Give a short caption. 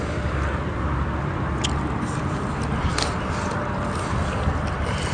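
2014 Polaris Ranger 800 HO's twin-cylinder engine idling steadily.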